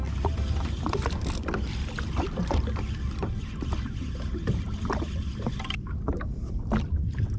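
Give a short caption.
Water lapping and slapping against the hull of a drifting Yamaha Waverunner jet ski, with irregular small knocks and splashes over a steady low rumble of sea and wind.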